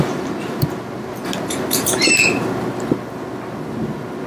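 A few faint clicks and light taps, with a brief squeak a little over two seconds in.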